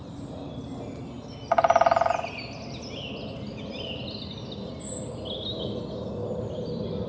Warburg Nature Reserve - Greater Spotted Woodpecker drumming with a Jetplane
Just as I arrived in the car park at the reserve on a lovely clear but cold morning with mist in the vally, the woodpecker started his territorial pecking on an old dead oak branch 30feet above me.Sony M10 with Rode Videomic ProX.